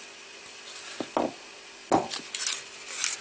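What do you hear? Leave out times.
Side cutters snipping excess leads and wire ends on a small circuit board, with the board and tools handled in between.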